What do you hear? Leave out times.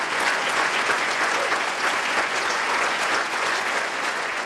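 Audience applauding steadily, a standing ovation with dense clapping.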